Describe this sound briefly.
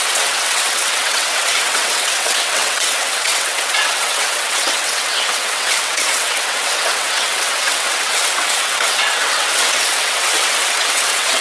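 Steady rain on window glass: an even hiss with frequent, irregular sharp taps of single drops striking.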